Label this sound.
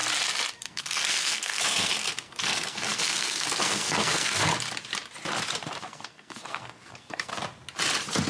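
plastic bag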